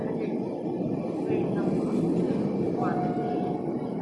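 Passenger train coaches rolling past at speed close by: a steady, dense rumble and rattle of wheels on the track.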